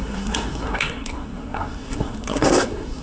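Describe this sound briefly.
Close-miked eating of tteokbokki.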